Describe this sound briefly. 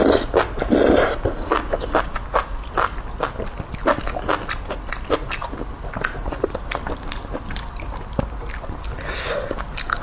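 A person slurping noodles out of a spicy broth and chewing, with close-up wet mouth clicks between several loud slurps.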